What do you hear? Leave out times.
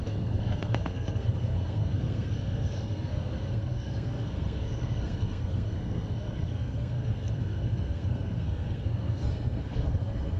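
Passenger train carriage running along the track, heard from inside.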